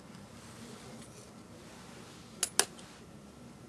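Two quick, light clinks close together about two and a half seconds in, over quiet room tone: a small hard tool knocking against the glass weighing plate while pigment is measured out.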